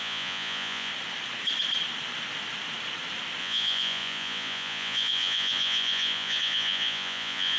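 Bald eagle calling: bursts of quick, high chirping notes, a few at a time at first, then a longer rapid run of chattering notes, then a shorter burst near the end.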